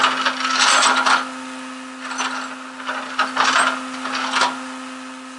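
Tow chains and hooks clinking and rattling in several short bursts against the steel rollback deck, the loudest about half a second in, over a steady hum.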